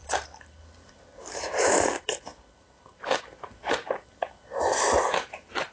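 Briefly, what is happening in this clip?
Close-miked eating: a steady run of crisp crunching and chewing.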